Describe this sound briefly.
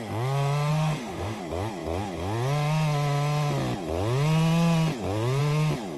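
Stihl chainsaw cutting a face notch into a large tree trunk.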